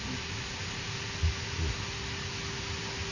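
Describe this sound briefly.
Plasma cutting torch on a CNC gantry profile cutter hissing steadily as it cuts through steel plate.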